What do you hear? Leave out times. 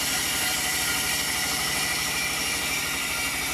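Large log band saw running steadily as a log is fed through it: an even hum with a high whine.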